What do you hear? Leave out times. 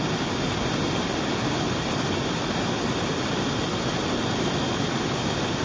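Waterfall pouring over rock close by, a steady rushing noise of falling water.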